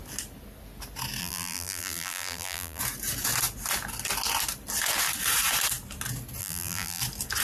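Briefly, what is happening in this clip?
Scissors cutting across the folded bottom of a brown kraft paper bag, a run of irregular short snips with paper rustling between them.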